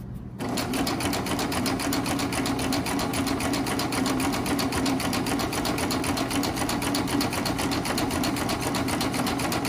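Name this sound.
serger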